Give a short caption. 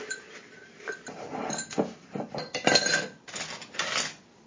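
Kitchen clatter.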